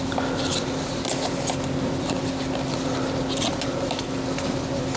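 Trading cards being drawn from decks and handled on a playmat: scattered faint clicks and snaps at irregular moments, over a steady low hum.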